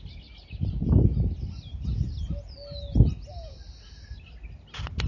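Many small birds chirping and calling in the trees, with one clear descending whistle about halfway through and a few short low steady call notes. Low thumps on the microphone twice, and a few sharp clicks near the end.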